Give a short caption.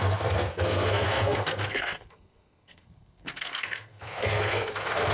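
LG front-loading washing machine running with loose debris in its drum: loud clattering and rattling over a steady motor hum.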